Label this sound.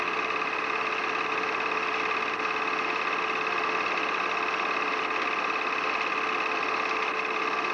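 film projector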